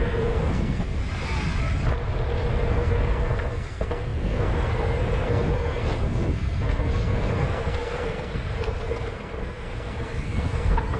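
Wind rushing over a helmet camera's microphone as a dirt jump bike rides fast through a line of packed-dirt jumps, with the tyres rolling on the dirt and a faint steady whistle through most of it.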